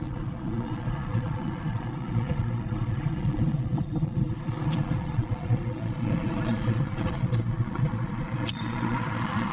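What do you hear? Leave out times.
Steady low rumble of street traffic and outdoor city noise.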